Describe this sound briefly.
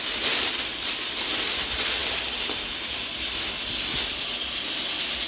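Clear plastic bag and paper wrapping crinkling and rustling as hands pull a new handbag out of its packaging, with a few sharper crackles.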